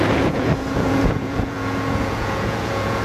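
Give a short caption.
Steady road-traffic noise from a busy multi-lane street below.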